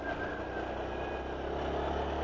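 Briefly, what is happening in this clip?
Honda Bros 160 motorcycle's single-cylinder engine pulling under acceleration.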